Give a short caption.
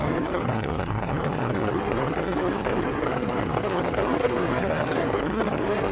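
Dirt late model race cars' V8 engines running hard as the field slides through the turn, a steady loud wall of engine noise with no separate passes standing out. The sound is harsh and distorted.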